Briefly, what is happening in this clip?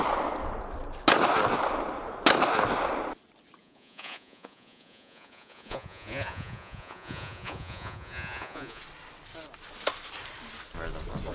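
Gunshots fired one at a time at irregular intervals, about ten in all, each sharp crack trailing off in a long echo.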